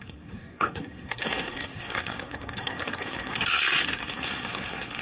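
Semi-sweet chocolate chips being tipped and poured with a plastic measuring cup, the plastic chip bag crinkling and rustling, loudest about three and a half seconds in. A single sharp knock about half a second in.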